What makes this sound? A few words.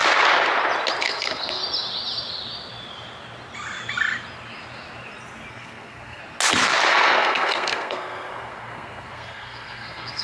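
rifle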